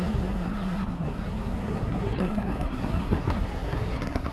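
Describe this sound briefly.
Race car engine heard from inside the open, roll-caged cockpit, running hard at high revs at track speed.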